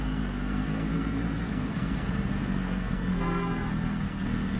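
A BMW S1000RR's inline-four engine running steadily under the rider. About three and a half seconds in, a vehicle horn toots once for about half a second.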